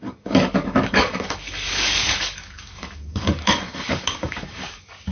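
A knife prying up the plywood lid of a wooden crate packed in styrofoam, and the lid being lifted: several sharp knocks and clicks, with a rough scraping rub about two seconds in.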